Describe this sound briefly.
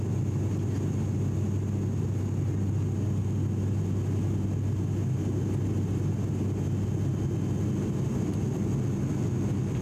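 Cabin sound of an ATR42-600's turboprop engine and six-blade propeller in flight, heard from a window seat beside the propeller: a steady, loud drone led by a strong low hum, with a faint high whine above it.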